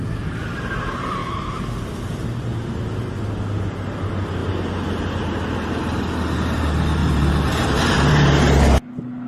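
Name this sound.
car engine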